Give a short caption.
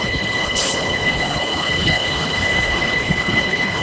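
Southeastern Electrostar electric multiple unit running past and pulling away, its traction motors whining in pitch lines that slowly rise as it gathers speed, over a steady high whine.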